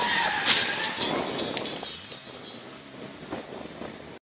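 Road and wind noise from inside a moving car, growing quieter over the first couple of seconds, with a sharp knock under a second in. The sound cuts out to silence just before the end.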